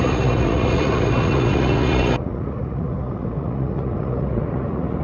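Firefighting aircraft passing low overhead: a loud, steady engine drone that cuts off abruptly a little over two seconds in, leaving quieter street traffic.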